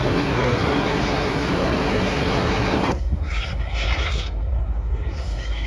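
Wind and surf noise on the beach, cutting off sharply about three seconds in. A flock of birds then calls in wavering, warbling cries, in two bouts, over a low background.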